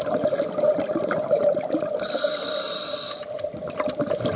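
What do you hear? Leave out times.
Scuba breathing heard underwater.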